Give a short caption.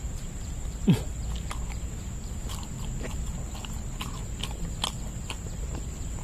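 Close-miked chewing of martabak.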